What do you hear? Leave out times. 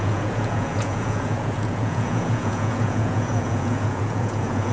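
Steady outdoor city noise: a continuous low hum over a rush of traffic-like noise.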